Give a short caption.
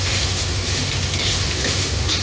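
Egg and greens sizzling in a hot carbon-steel wok over a gas burner while a metal wok spatula stirs and scrapes.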